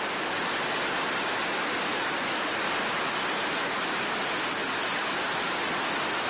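A steady, even rushing noise that does not change or break, strongest in the middle range.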